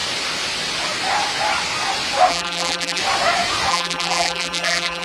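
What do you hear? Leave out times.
Steady hiss of volcanic ash and rain falling during an ashfall.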